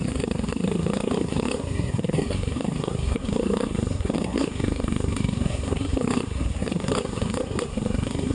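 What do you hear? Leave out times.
Kawasaki KX450F four-stroke single-cylinder dirt bike engine running hard on a trail ride, revs rising and falling with the throttle, with tyres scraping and clattering over dirt and rock.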